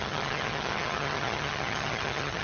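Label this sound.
stream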